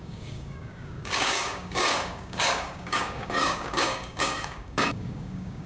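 A hand tool scraping in repeated strokes over a freshly poured concrete slab, about eight swipes at roughly two a second; the first is the longest and the last is short and sharp.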